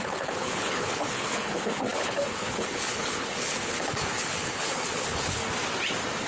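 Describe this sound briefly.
Chickens clucking in short, scattered calls.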